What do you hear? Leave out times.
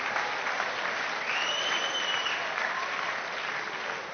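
Large audience in a hall applauding steadily.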